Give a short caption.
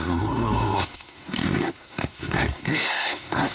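Pigs and goats calling: a few drawn-out, wavering calls among many short grunts.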